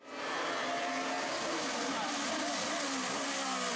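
Race car engine running hard at high revs, cutting in suddenly right at the start; its pitch wavers and slides slowly down.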